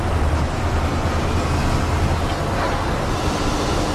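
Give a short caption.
Bus engine and tyre noise heard from the driver's cab while cruising on a highway.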